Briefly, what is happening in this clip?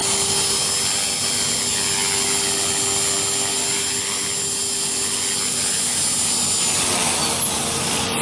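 Align T-Rex 450 Pro electric RC helicopter flying.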